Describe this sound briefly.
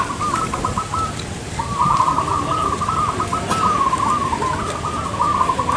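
Zebra dove (perkutut) cooing.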